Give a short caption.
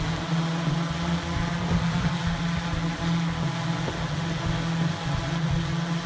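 Manned multirotor's many propellers and motors running in a steady hover, a continuous droning whir with a strong low hum.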